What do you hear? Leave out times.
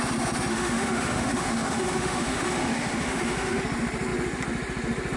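Small gasoline engine of a Clarke model 50 portable bandsaw mill running steadily as the mill saws white pine.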